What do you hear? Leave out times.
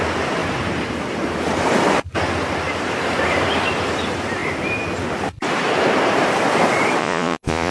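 Ocean surf washing on a beach: a steady rushing noise that swells and eases, broken by a few brief dropouts.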